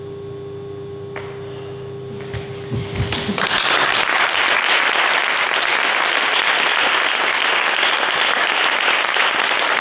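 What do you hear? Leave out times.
A steady low hum.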